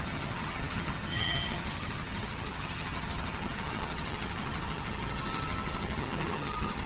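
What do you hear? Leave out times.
Heavy diesel lorry engine running at low speed, its low rumble growing gradually louder as the truck comes closer.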